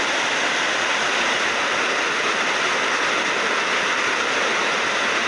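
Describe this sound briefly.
Chinda Falls, a wide waterfall of many strands pouring over a rock ledge into a pool: a steady, even rush of falling water.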